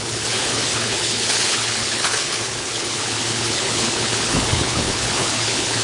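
High-pressure water jets from a Christ Varius car wash's spray arm hissing loudly and steadily as they blast the car. Near the end the hiss cuts off suddenly, leaving a steady machine hum.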